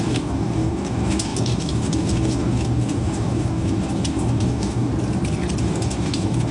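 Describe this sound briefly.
Pet otter chewing dry kibble: faint, scattered crunching clicks over a steady low room hum.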